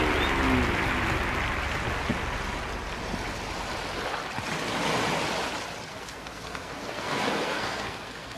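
Water running and splashing over shoreline rocks. It swells twice, around the middle and again near the end.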